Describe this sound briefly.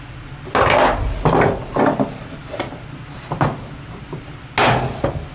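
Ball-peen hammer blows on a steel bearing driver, tapping a new wheel bearing into an aluminium ATV rear hub carrier. The blows come in clusters of quick strikes with pauses between them, each one ringing briefly.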